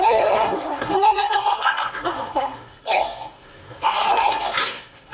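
Baby laughing hard in several bouts, ending in a high-pitched squeal near the end.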